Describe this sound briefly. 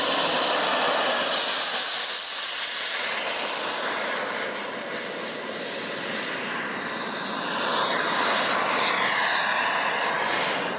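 Kingtech model jet turbine of an RC jet running loud.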